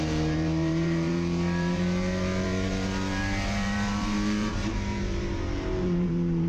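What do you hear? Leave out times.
Race car engine heard from inside the cockpit, pulling hard with its pitch rising over long stretches.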